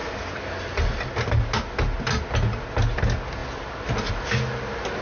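Scattered clicks and a few dull knocks from handling: cables being pulled among the bench clutter and a Pioneer CDJ-1000MK2 being shifted on the workbench.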